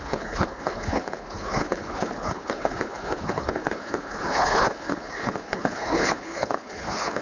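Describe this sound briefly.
Aerial fireworks going off in a dense volley.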